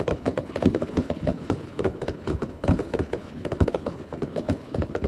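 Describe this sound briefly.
Aerial fireworks going off: a rapid run of bangs and crackling.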